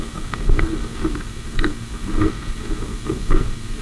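Handling noise from a camera carried by a walking hiker: irregular muffled knocks and clicks, likely footsteps and the camera rubbing, over a steady low rumble.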